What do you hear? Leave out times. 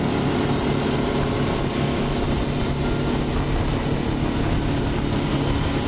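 Speedboat engine running steadily under way, a constant low hum with a rushing noise of water and wind over it.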